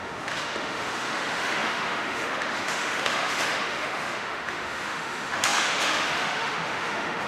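Ice hockey play on an indoor rink: skates scraping the ice in a steady hiss, broken by a few sharp knocks of sticks and puck, the loudest about five and a half seconds in.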